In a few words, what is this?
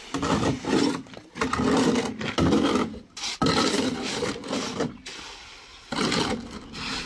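scraping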